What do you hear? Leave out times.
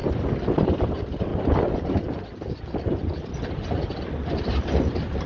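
Running noise of a moving vehicle heard from on board.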